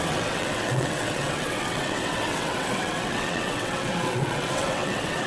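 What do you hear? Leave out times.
Hardinge VMC-1000-II vertical machining center running, its table traversing on the axis drives with a steady mechanical whirr and rumble and a faint wavering whine.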